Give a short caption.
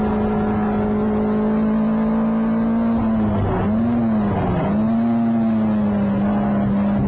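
Onboard sound of a PRB Clubman Seven-style race car's engine holding a steady high note under wind rush.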